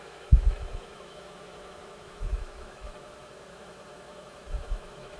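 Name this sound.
milling machine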